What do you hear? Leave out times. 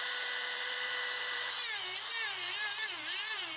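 Dremel rotary tool with a cut-off wheel spinning up and running at a high whine while cutting through the plastic frame of a lithium battery module, where copper BMS wires are embedded.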